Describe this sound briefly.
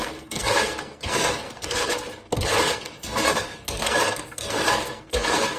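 Blood cockle shells clattering against each other and a stainless steel bowl as they are scrubbed and stirred with a brush in water.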